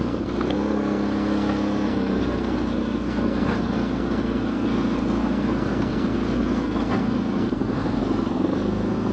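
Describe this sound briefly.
A vehicle's engine running as it drives through mud, its revs rising and falling.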